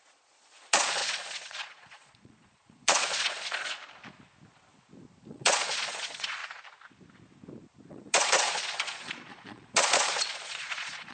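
Five single rifle shots from an AR-15 with a 16-inch barrel and a Spikes Tactical Dynacomp compensator, firing 5.56mm XM193 ammunition. The shots come two to three seconds apart, each a sharp crack that trails off in an echo over about a second.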